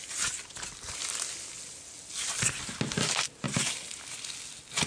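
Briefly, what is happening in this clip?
Hands poking, pressing and folding a wet, rubbery Icee-texture slime, giving a string of irregular small wet clicks and crackles.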